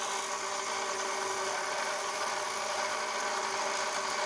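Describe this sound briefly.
Homemade abrasive cut-off saw, its disc driven by an external electric motor, cutting through a metal rod: a steady grinding hiss over the whine of the spinning disc.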